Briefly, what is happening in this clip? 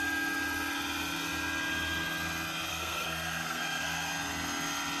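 Radio-controlled scale Bell 429 model helicopter hovering low, its rotors and drivetrain running with a steady high whine over a low throb that waxes and wanes.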